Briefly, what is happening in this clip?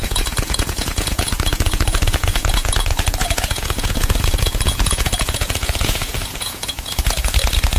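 Layered ASMR finger tapping right up against the microphone.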